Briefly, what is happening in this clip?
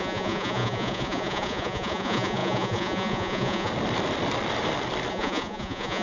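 Rain pouring on a moving car, heard from inside the cabin as a steady dense hiss mixed with tyre noise on a wet road.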